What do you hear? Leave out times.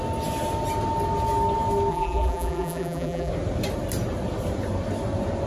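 Kawasaki C151 metro train heard from inside the car while running on the track: a steady low rumble of wheels on rail with scattered clicks from rail joints.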